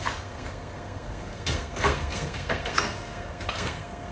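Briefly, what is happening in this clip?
Chicken tamarind soup boiling hard in a large pot beside a small pan of chicken skin frying on a gas stove.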